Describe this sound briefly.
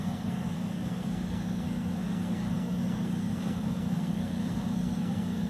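A steady low mechanical hum that never changes, over a faint even hiss.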